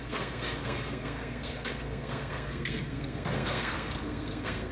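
A parked refrigerated truck idling with a steady low hum, with several sharp knocks and one loud thump about three and a half seconds in.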